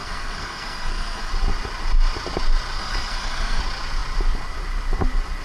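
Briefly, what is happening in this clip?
Scattered knocks and clunks from climbing into a tractor cab and handling its fittings.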